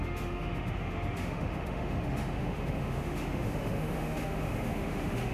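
Double-decker buses driving past in city street traffic: a steady engine hum over the general noise of traffic.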